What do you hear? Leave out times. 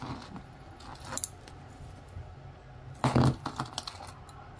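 Costume jewelry clinking as a beaded necklace is handled and its metal clasp worked: a few scattered, separate clicks.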